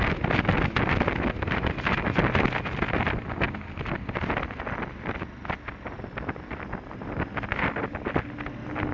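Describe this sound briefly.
Riding motorcycle's engine running under wind buffeting on the microphone.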